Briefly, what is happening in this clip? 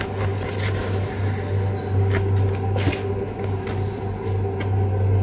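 Light rustling and a few soft taps as hands handle thin spring-roll wrappers, over a steady low hum.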